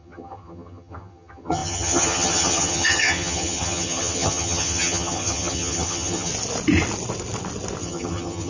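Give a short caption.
Butter sizzling in a hot non-stick pan.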